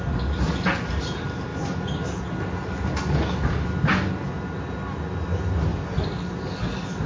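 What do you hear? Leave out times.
Interior running noise of a Pesa Twist 147N low-floor tram in motion: a steady low rumble of wheels on rails and drive, heard from inside the passenger cabin.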